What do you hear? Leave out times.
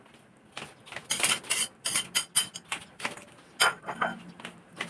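Cooking in a home kitchen: many irregular sharp clicks and knocks of a knife on a wooden cutting board and a metal spatula against a wok of diced vegetables in sauce.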